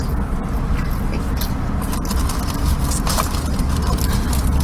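Steady low rumble of vehicles outside, heard from inside a parked car whose own engine is off, with a few faint scattered clicks and rustles.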